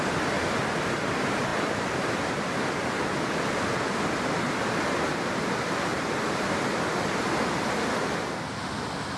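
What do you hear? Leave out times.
A dam spillway running high after heavy rain: a loud, steady rush of water pouring over the crest and churning into whitewater.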